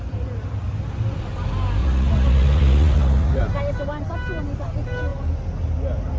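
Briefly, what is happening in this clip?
Street traffic: a steady rumble of passing vehicles.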